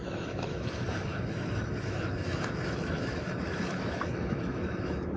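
Steady rushing wind noise on the microphone at the seaside, with a faint low hum underneath.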